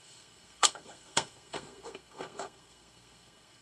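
Mechanism of an opened-up Panasonic hi-fi stereo VCR clicking and ticking as it runs a tape, several irregular clicks in the first two and a half seconds, the loudest two about a second in and one and a half seconds in.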